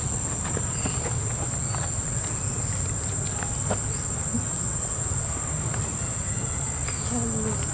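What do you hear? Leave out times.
Steady, unbroken high-pitched insect drone from tropical insects, with a few faint clicks over it.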